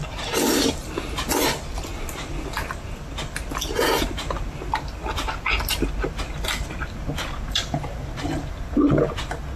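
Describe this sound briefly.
A person eating instant udon noodles with wooden chopsticks.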